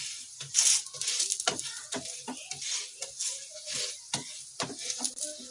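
Oiled stuffed cauliflower paratha sizzling on a hot tawa as a wooden spatula presses it down and pushes it around, with many light taps and scrapes of the spatula against the griddle.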